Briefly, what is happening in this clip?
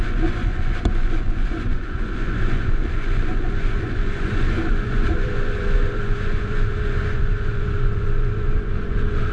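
Solar car's electric drive motor whining over heavy wind and road rumble on the onboard microphone.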